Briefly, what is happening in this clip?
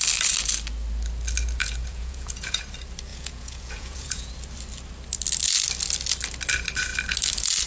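Hands crushing and crumbling crispy snacks and dry instant ramen noodle blocks in a bowl.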